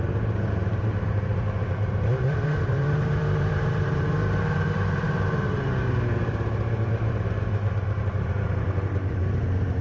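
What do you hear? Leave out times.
2000 Ski-Doo Summit 800 snowmobile's two-stroke twin running under a rider.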